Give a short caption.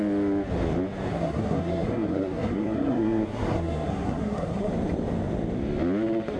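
Motocross dirt bike engine heard close up from on board. It revs up and drops back over and over as the bike accelerates, shifts and rolls off around the track.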